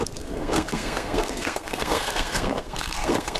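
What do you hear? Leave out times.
Crunchy block ice coated in matcha milk powder being bitten and chewed: a dense, continuous run of sharp cracks and crunches.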